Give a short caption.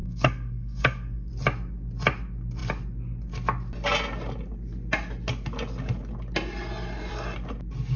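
Kitchen tap running into a plastic colander as vegetables are rinsed.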